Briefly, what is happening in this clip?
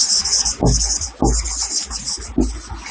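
Marker pen writing on a whiteboard: a string of rubbing strokes, with several light knocks of the pen tip against the board as the letters are formed.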